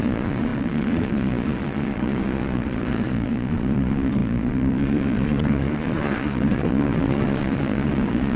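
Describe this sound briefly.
Wind buffeting the microphone and water rushing along the hull of a Vancouver 34C sailing yacht under way in a rough sea, a steady rush that swells and eases with the gusts and waves.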